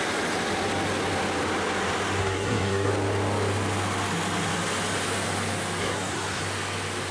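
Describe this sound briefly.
Class 150 Sprinter diesel multiple unit pulling away from the platform, its diesel engines building as it accelerates past.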